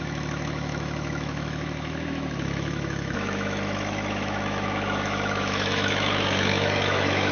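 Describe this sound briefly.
An engine running steadily, its pitch jumping to a new level several times.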